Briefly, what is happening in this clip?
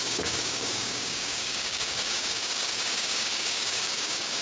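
Wind rustling through tall reeds, a steady hiss.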